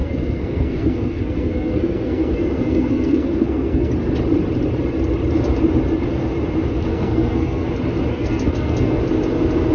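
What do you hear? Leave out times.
IGBT-VVVF inverter and traction motors of a KRL Commuterline electric train pulling away from a station, heard from inside the car.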